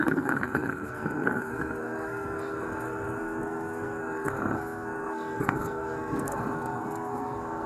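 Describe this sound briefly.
A steady hum made of several held tones.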